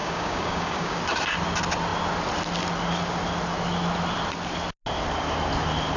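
Steady outdoor background hiss with a low hum, broken by a few light clicks from a fixed-blade knife being worked on a wooden stick, most of them about a second in. The sound cuts out completely for an instant about four and a half seconds in.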